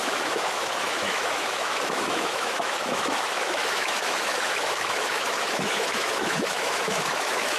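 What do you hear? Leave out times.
Shallow stream running steadily over rocks, with scattered small splashes and knocks as hands move through the water among the stones.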